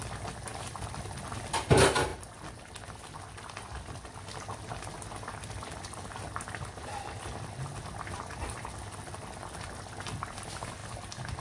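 Curry sauce in coconut milk simmering in an open pan, a steady bubbling with many small pops. A single loud knock about one and a half seconds in.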